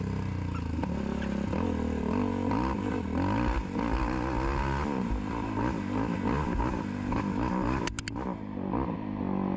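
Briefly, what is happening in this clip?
Off-road quad (ATV) engine revving up and down as it is raced along a rough dirt trail.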